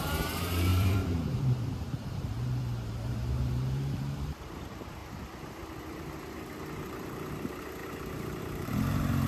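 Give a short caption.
Cars pulling out one after another and accelerating away, among them a classic Rover P4 saloon and Mk1 Volkswagen Caddy pickups. Each engine note climbs as it revs up and drops again as it passes.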